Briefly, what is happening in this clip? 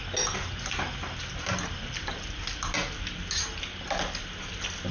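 Metal forks and spoons clinking and scraping against ceramic bowls of noodle soup as two people eat. The clicks are scattered and irregular.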